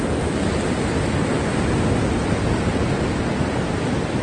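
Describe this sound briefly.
Sea waves washing onto a beach.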